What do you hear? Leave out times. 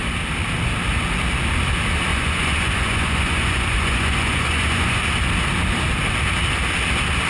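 Jet ski running at speed.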